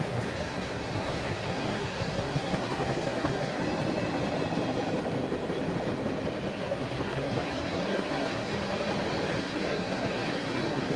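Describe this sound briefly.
Cars of a mixed freight train rolling past: steady noise of steel wheels on rail with clicking over the rail joints and faint squealing tones now and then.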